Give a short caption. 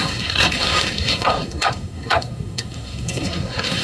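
A socket extension being twirled by hand to back out an oil pan bolt: faint metal scraping and rattling.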